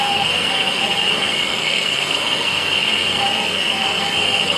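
GZ5 five-axis dental CAD/CAM milling machine cutting a dental arch from a white disc: a steady high whine over a hiss, with short mid-pitched tones coming and going.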